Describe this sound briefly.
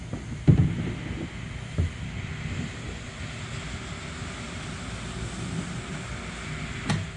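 Rotary floor machine running steadily, its shampoo brush scrubbing a wet area rug.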